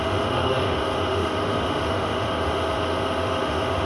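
Aquarium air pump running, a steady electric buzzing hum as it aerates the fish tank.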